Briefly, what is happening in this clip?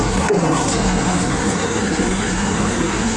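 Farm tractor's diesel engine running steadily to drive a tractor-mounted backhoe's hydraulics as it digs.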